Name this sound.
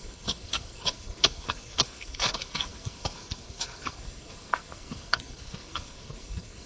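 deer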